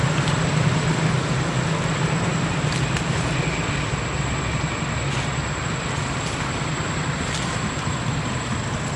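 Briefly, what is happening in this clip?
Steady outdoor background noise: an even rush with a low hum beneath it and a thin, steady high whine, broken by a few faint clicks.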